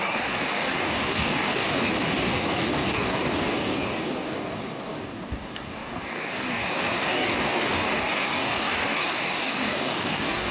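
Ocean surf breaking and washing up a pebble beach, swelling twice as successive waves come in.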